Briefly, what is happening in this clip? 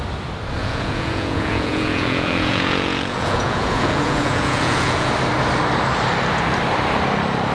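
Road traffic noise close by: a steady hum of passing vehicles.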